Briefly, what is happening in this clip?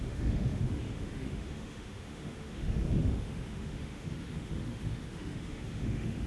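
Thunder rumbling over steady rain in several low rolls.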